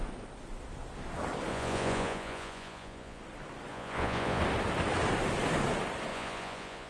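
Ocean surf, rising and falling in slow swells.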